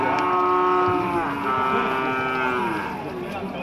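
A young feeder bull mooing: one long call lasting about three seconds, its pitch dropping at the end.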